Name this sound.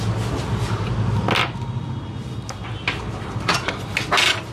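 hand tools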